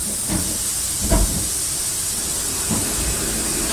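Steady background hiss, with a few faint clicks and light thumps as the phone is handled and tapped, the strongest about a second in.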